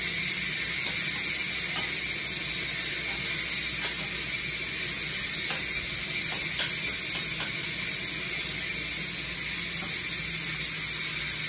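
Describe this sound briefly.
A steady hiss from food cooking on the stovetop, with a few faint clicks of a utensil against the pot.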